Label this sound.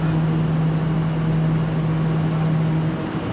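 passenger train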